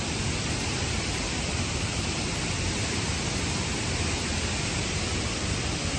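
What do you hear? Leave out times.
Steady, even rush of running water.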